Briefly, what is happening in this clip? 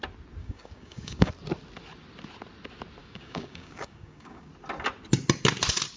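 Handling noise: scattered light clicks and knocks of small toys and a toy dollhouse being moved about.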